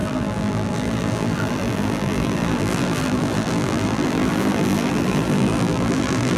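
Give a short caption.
Double-stack intermodal freight train's well cars rolling past close by.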